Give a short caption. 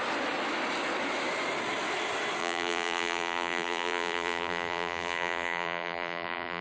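United Airlines Boeing 747-400's four turbofan engines on final approach, passing low overhead.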